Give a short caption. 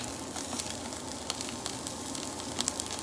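Salmon fillet frying skin side down in hot oil in a stainless steel pan: a steady sizzle with scattered pops and crackles as the skin crisps.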